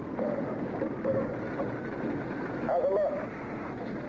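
Indistinct, muffled voices over a steady rushing background noise, with a brief louder vocal sound about three seconds in.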